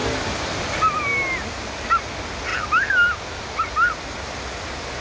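Water cascading down the granite walls of the 9/11 Memorial reflecting pool, a steady rush. Over it, from about a second in until about four seconds in, comes a run of short, high, squeaky chirps that are louder than the water.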